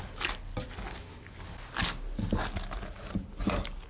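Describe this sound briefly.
Gloved hands kneading soft bread dough in a glass bowl.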